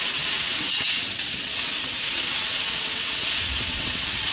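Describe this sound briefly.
Noodles sizzling in a hot black iron kadhai as they are stir-fried and tossed with a spatula and a metal slotted spoon.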